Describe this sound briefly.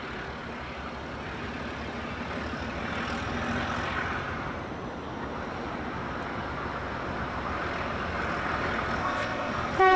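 Alco diesel locomotive 844 approaching under power, its engine growing steadily louder.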